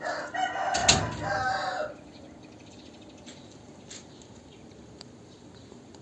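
A rooster crowing once, a call of about two seconds, with a single sharp knock partway through it. Low, quiet background with faint ticks for the rest.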